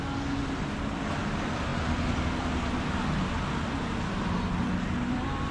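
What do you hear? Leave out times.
Steady hiss of rain and traffic on a wet city street, with a low engine hum underneath.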